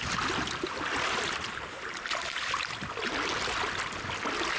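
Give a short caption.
Irregular splashing and sloshing in shallow river water as a hooked taimen thrashes at the water's edge, over the steady rush of the river.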